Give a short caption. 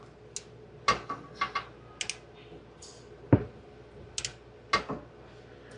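Hand ratchet wrench clicking in short strokes while working an oil-pump mounting bolt, with light metal tool clinks. The clicks come irregularly, with a few louder knocks.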